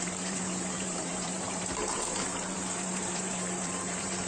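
Potato-and-tomato curry simmering in a pot on a gas stove: steady bubbling and hiss, with a low steady hum underneath.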